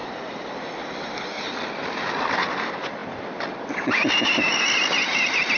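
RC monster truck with a brushless electric motor, running in snow: a faint steady hiss at first, then about four seconds in a loud, high whine from the motor and drivetrain that wavers in pitch with the throttle, with a few low thumps as it starts.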